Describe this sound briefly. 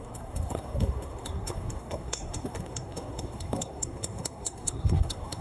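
Metal garden rake dragged through soil in a raised bed, its tines scraping and clicking over grit and small stones, with a few dull thumps.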